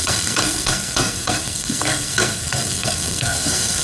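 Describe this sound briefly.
Beef tenderloin medallions sizzling in hot butter in a frying pan while a metal spoon bastes them.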